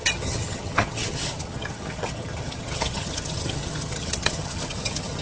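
Catfish pieces frying in a pan of oil: a steady sizzle with scattered small pops and crackles, the fish done and the heat just switched off.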